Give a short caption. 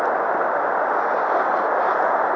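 Steady rush of shallow river water running over stones.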